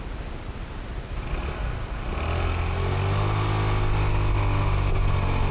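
Motorbike engine running as it is ridden: a low rumble at first, then the steady engine hum comes through about two and a half seconds in and grows louder toward the end.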